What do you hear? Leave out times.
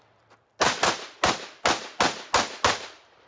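Rifle shots fired in rapid pairs and short strings of three to five.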